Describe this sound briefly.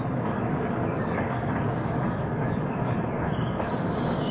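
Morning birdsong: several small birds chirping and singing.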